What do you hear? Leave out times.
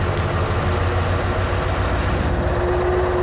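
Scania S650's 16.4-litre V8 diesel running at low revs as the truck manoeuvres slowly, a steady low hum.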